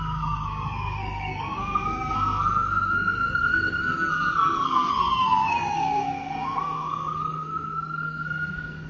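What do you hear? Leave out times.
Emergency-vehicle sirens wailing, two overlapping slow rising and falling sweeps, over a low rumble.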